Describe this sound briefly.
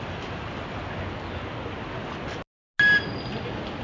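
Steady outdoor riverside city ambience: a constant murmur of distant traffic and river noise.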